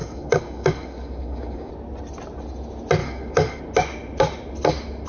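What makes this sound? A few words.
hatchet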